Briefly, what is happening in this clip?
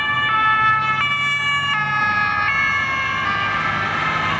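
German police two-tone sirens (Martinshorn) of two police cars, each switching back and forth between two pitches, overlapping, with road noise underneath.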